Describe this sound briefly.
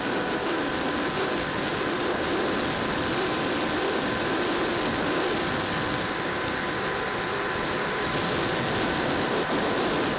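Bixler 2 RC plane's electric motor and pusher propeller running at a steady whine in flight, with wind rushing over the wing-mounted camera's microphone.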